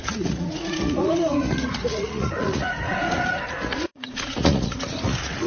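A few sharp wooden knocks from a treadle hand loom being worked, under background voices and calls. The sound drops out for a moment just past four seconds.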